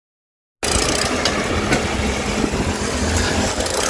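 Dead silence for the first second, a dropout in the recording, then steady street traffic noise cuts in, with the low rumble of a car driving close by.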